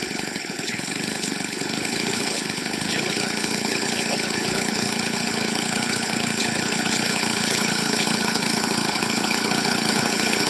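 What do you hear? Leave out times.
Radio-controlled model aircraft's small piston engine running, growing steadily louder.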